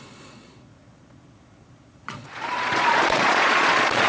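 Applause fades in about two seconds in and grows steady. Near the end a few sharp hand claps sound close to the microphone.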